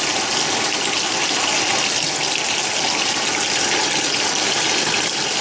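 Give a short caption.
Haier top-load washing machine filling, with water gushing steadily from the inlet onto a tub of towels.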